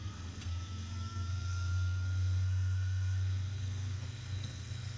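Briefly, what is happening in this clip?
Air Tractor 402B's turboprop engine and propeller running, heard from the cockpit.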